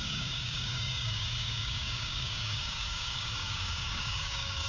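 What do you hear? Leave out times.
Zip line trolley pulleys running along the steel cable at speed.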